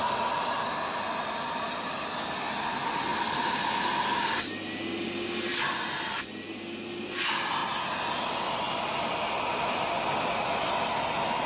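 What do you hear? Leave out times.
Cleanfix TW 300 carpet and upholstery spray-extraction cleaner's suction motor running steadily, a rushing hiss with a faint steady whine.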